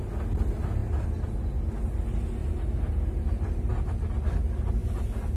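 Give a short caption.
Car driving at steady speed, its low engine and road rumble heard from inside the cabin.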